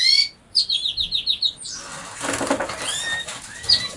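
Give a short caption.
Caged finches singing: repeated fast trilled phrases and rising whistled notes, one after another.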